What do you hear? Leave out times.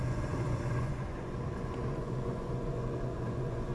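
Rheem gas furnace running steadily after a restart, a loud even low hum with a rushing noise above it, while the blower fan has yet to come on.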